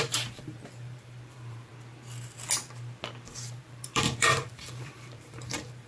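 A handful of sharp taps and clicks as a piece of leather and a steel skiving knife are handled on a plastic cutting mat, the loudest about three seconds in and a pair near four and a half seconds, over a faint steady low hum.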